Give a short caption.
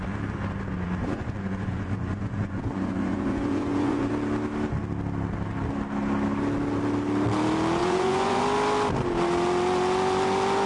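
Rover V8 engine of a 330 bhp MGB V8 race car under hard acceleration, heard from inside the car.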